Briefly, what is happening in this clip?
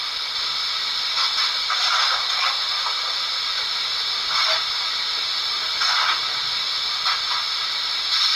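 Sound-equipped Hornby DCC model steam locomotive playing its standing sounds through a small speaker over a steady background hiss.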